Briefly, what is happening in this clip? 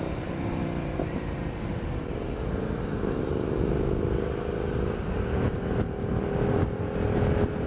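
Hyosung GT650R's V-twin engine running through an aftermarket Danmoto exhaust at riding speed.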